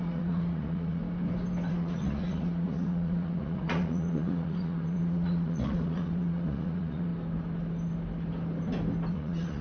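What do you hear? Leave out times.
Electric commuter train slowing into a station, heard from inside the car.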